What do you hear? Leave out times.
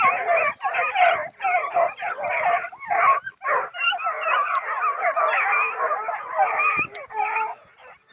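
A pack of three-month-old Gascon blue griffon hound puppies giving tongue on a wild boar.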